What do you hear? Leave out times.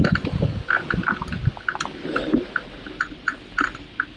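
Folding bicycle rattling and clicking while being ridden over a paved path.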